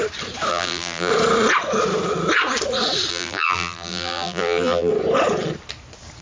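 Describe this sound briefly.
Chihuahua–miniature pinscher mix growling over a peanut in long stretches broken by short pauses, guarding its food.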